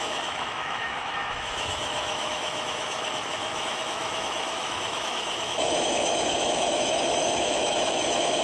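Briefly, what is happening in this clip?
Sound decoder in an HO-scale GE Dash 9 diesel model playing through its small speaker.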